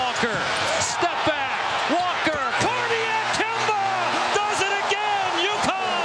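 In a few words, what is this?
basketball game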